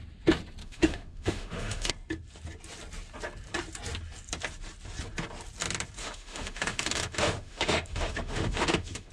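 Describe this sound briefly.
Screwdriver scraping and prying at a brittle old rubber intake hose stuck on a metal elbow, in irregular clicks, scrapes and crackles as the perished rubber breaks away.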